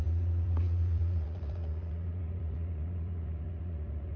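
Steady low rumble inside a pickup truck's cab, easing slightly about one and a half seconds in, with one faint click near the one-second mark.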